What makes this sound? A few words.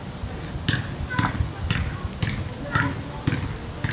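ticking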